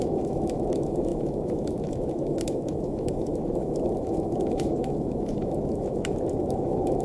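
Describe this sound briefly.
Wood fire crackling in a fireplace.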